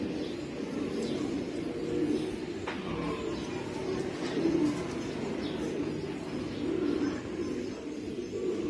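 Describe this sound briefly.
Domestic pigeons cooing: low, overlapping coos pulsing on without a break.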